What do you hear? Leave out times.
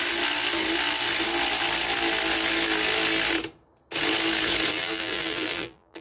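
Cordless electric ratchet motor running a bolt down on the alternator mount, with a steady whir. It runs in three stretches.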